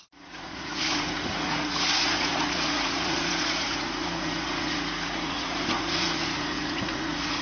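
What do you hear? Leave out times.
Splashing and knocking as a netted salmon is lifted aboard in a landing net.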